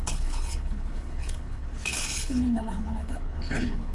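Metal spoon clinking and scraping against a brass plate while scooping up rice, with a sharp clink about halfway through followed by a longer scrape.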